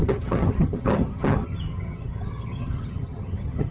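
A few knocks and shuffling sounds in the first second and a half, then faint bird chirps.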